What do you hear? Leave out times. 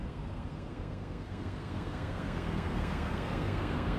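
Rush-hour road traffic passing close by: a stream of motorcycles and cars, a steady mix of engine noise and tyre rush.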